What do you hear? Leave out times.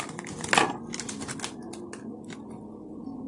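A packet being torn open and crinkled by hand.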